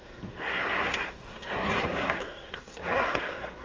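A person's breathy exhalations, three in a row, each about a second long.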